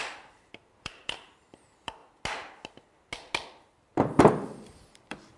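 Wooden mallet tapping a wooden round moulding plane, a series of short, light knocks on the plane's heel and wedge to set the iron for a finer cut, with a louder cluster of knocks about four seconds in.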